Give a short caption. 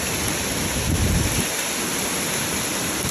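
Hail and rain falling hard: a dense, steady hiss and patter of hailstones striking roofs, a plastic canopy and pavement, with a few brief low bumps.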